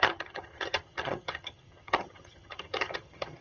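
Irregular small clicks and knocks of a new cartridge fuse being pushed and snapped into place by hand among the copper cable lugs of a boat's electrical panel.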